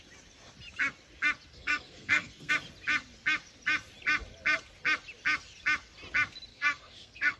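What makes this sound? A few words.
duck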